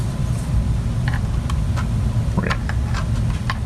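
A steady low hum, with a few faint clicks and taps as the plastic floppy-drive enclosure is handled.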